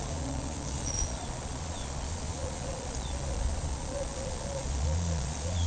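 S.M.C. "The Laguna" ceiling fan (1978, first generation) running at speed with a steady low motor hum, a little louder near the end. A few faint, short, high chirps sound over it.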